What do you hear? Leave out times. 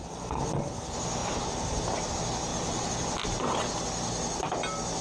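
A few short, sharp clicks and knocks as seasoning containers are picked up and handled, over steady chirring of insects.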